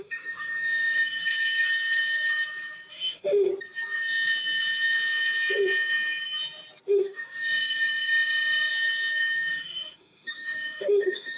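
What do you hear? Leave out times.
Bandsaw running and cutting plywood through a series of short kerf cuts: a steady high whine over a hiss, dropping out briefly several times, with a short low tone breaking in between the stretches.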